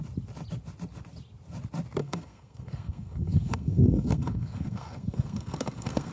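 Pickup cabin air filter being slid out of its plastic housing: an irregular run of clicks, knocks and scraping as the filter frame rubs the housing, with rumbling handling noise close to the microphone, heaviest about three and a half seconds in.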